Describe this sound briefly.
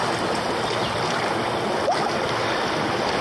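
Small waves lapping at the bay's shore and jetty, with a steady rush of light wind.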